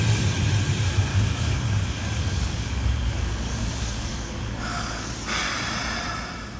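Keikyu 1500 series electric train with a Mitsubishi IGBT VVVF inverter braking to a stop: the rumble of the wheels and the inverter's falling whine fade as it slows. A short squeal and hiss comes about four and a half seconds in, as it stops.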